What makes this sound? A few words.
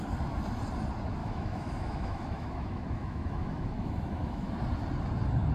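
jet engine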